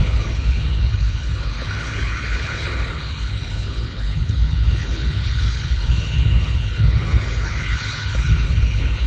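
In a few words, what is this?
TV speaker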